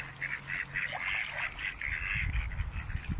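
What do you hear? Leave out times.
A flock of mallards quacking and chattering on the water, many short calls overlapping without a break. Irregular low rumbles and thumps come and go underneath.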